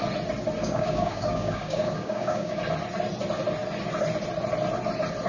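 Aquarium pump running with water bubbling and splashing in the tank, over a steady hum.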